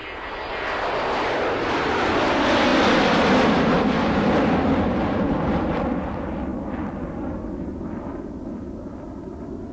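JCB 3DX backhoe loader's diesel engine working under load as the bucket of soil is lifted, swung and dumped into a tractor trolley. The sound swells to a loud peak about three seconds in and then slowly eases off.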